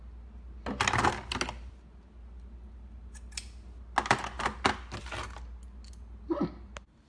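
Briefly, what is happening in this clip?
Someone rummaging through a kitchen drawer for a tool: utensils and small hard objects clattering and rattling in irregular bursts.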